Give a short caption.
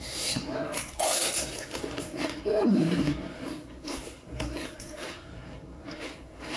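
Panipuri being eaten up close: crisp puri shells cracked open with the fingers and crunched while chewing, heard as scattered crackles and clicks.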